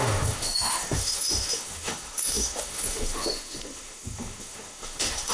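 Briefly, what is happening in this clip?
Airedale terrier sounds close to the microphone, coming in irregular bursts with short gaps between them.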